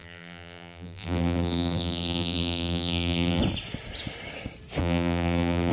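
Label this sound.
fire blowing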